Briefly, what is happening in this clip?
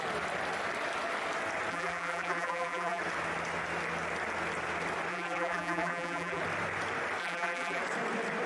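Football stadium crowd applauding and chanting, a loud, dense mass of clapping and voices.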